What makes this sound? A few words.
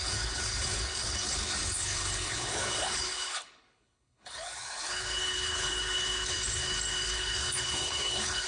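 power tool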